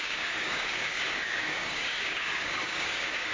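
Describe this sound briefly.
POP jali wire mesh machine running at a steady pace: a continuous rapid metallic clatter.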